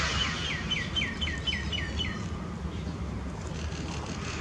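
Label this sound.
bird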